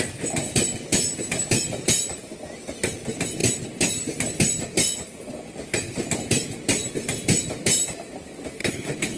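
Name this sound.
passenger train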